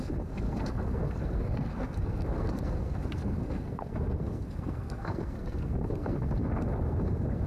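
Wind buffeting the microphone: a steady, loud low rumble with a few faint ticks through it.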